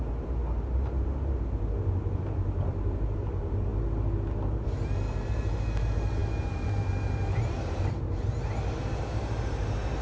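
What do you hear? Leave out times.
Cordless drill running slowly with its bit boring into the plastic wall of a food-grade barrel: a steady motor hum.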